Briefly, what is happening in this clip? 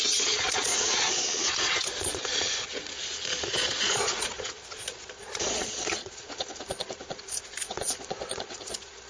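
Scratching, rustling and crackling as a Vietnamese giant centipede scrabbles over loose soil substrate and grapples with a dubia roach it is eating.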